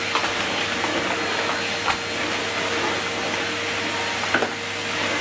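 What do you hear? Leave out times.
Numatic Henry Turbo cylinder vacuum cleaner running steadily as its floor tool is pushed over carpet.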